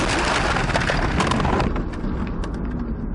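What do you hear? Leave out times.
Loud rushing noise of a car at speed.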